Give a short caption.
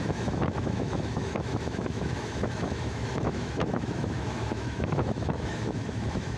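Passenger train running at speed, heard at an open window of a sleeper coach: a steady, loud noise of the coach on the track, with wind blowing on the microphone.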